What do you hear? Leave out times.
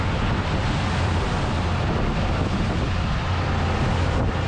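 Boat engine running steadily under way, with wind buffeting the microphone and water rushing past.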